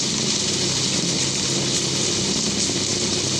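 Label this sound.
film ambience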